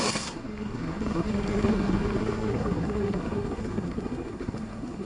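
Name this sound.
mower spindle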